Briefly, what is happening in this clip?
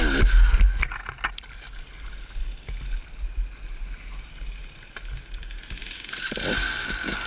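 Enduro dirt bike engine revving up and down as it is ridden over a rough dirt trail, with clatter from the bike over the bumps.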